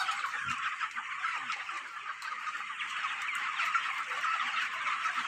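A large flock of 25-day-old broiler chickens calling all at once, a steady din of many overlapping clucks and cheeps.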